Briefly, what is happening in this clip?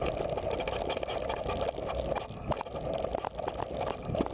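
Mountain bike descending rocky dirt singletrack, heard from a camera mounted near the front wheel: continuous rattling and rumbling of tyres over gravel and stones and the bike and mount shaking, with a steady mid-pitched hum throughout.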